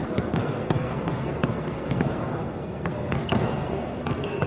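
Basketballs bouncing on a hardwood gym floor, irregular sharp thumps several times a second, over a steady hubbub of voices echoing in the gym, with a couple of short high squeaks in the second half.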